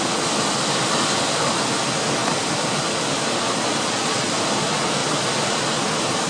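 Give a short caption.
Siklawa waterfall cascading over rock: a steady, even rush of falling water.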